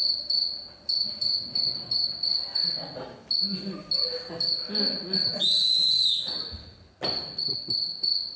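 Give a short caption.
Cricket chirping.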